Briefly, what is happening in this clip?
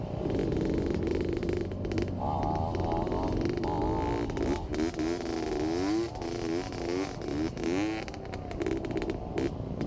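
Yamaha RS100 two-stroke single-cylinder motorcycle engine running under load on a dirt trail, its pitch rising and falling as the throttle is opened and closed.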